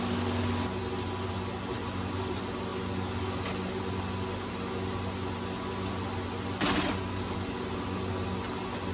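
Steady low hum of running machinery, with one short knock about six and a half seconds in.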